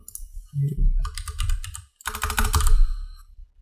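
Typing on a computer keyboard: two quick runs of keystrokes, the second about halfway through.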